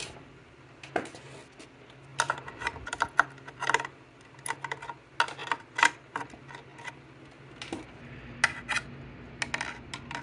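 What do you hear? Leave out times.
Irregular light metallic clicks and taps as the throttle cable and its fittings are handled at the scooter's carburetor.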